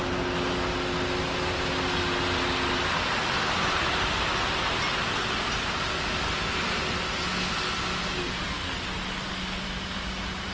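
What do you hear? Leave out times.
Volvo 235EL excavator running and working.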